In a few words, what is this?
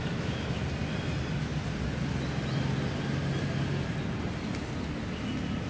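ambience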